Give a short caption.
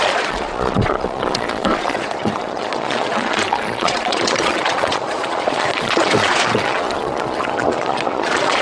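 Sea water sloshing and lapping against a kayak hull, with irregular splashes as a hooked fish thrashes at the surface beside the boat while it is landed.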